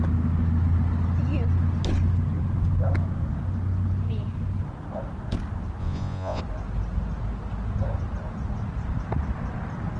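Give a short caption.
A baseball repeatedly smacking into leather gloves and hitting a pitch-back rebounder net, as sharp pops at irregular intervals.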